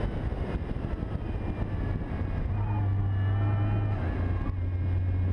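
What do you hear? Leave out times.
Supercharged Peugeot 205 GTI engine driven hard up a hill climb, its revs rising in several runs as it pulls through the gears.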